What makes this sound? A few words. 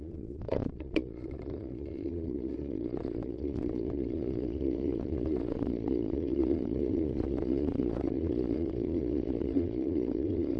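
vehicle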